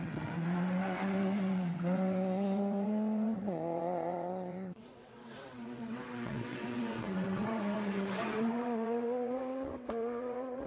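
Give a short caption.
Rally car engines at full throttle on a special stage: a car accelerates hard through a hairpin, its engine note climbing and dropping with each gear change.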